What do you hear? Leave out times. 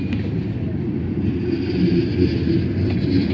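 Cars of a mixed freight train (tank cars and gondolas) rolling steadily past: a continuous rumble of steel wheels on rail with clickety-clack over the joints.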